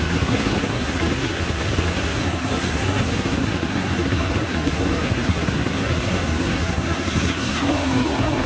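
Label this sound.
motorcycle engine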